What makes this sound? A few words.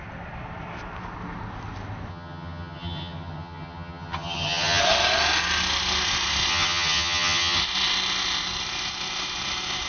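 belt grinder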